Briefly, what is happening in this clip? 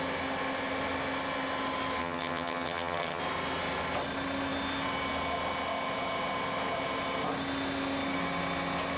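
Hydraulic power pack of a Lion 44 metal baling press running steadily: a continuous machine whine with several layered tones. The tones change pitch several times as the press works.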